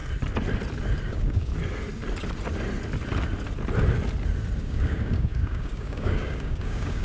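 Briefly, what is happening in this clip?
Wind rushing over a GoPro's microphone on a mountain bike descending an enduro trail at speed, with a steady low rumble and frequent knocks and rattles as the bike runs over rough ground.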